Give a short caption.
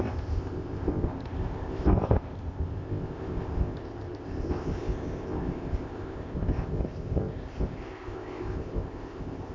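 Wind buffeting the microphone on a moving two-wheeler, over road noise and a faint steady hum, with a few brief knocks from bumps in the road.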